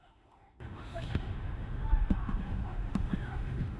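Live pitch sound of a small-sided football match: a few sharp thuds of the ball being kicked and bouncing, over faint shouts from players. It starts about a second in, after a brief near-silence.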